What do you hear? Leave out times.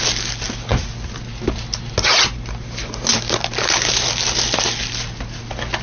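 Hands opening a cardboard hobby box of trading cards and pulling out its foil-wrapped packs: irregular crinkling and rustling of wrappers and cardboard, with scattered sharp clicks and knocks.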